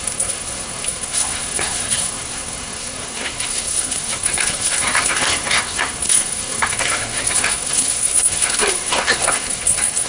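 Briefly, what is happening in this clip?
A flock of budgerigars chirping and chattering in short, scattered calls, with soft rustles and light clicks from the hanging raffia-and-bead toy that they are pulling at and climbing on.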